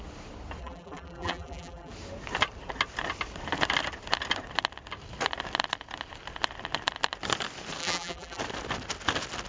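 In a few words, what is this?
footsteps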